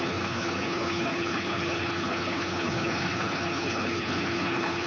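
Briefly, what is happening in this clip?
XGMA motor grader's diesel engine running steadily as the grader drives along the road, heard from the operator's seat, with a constant hum.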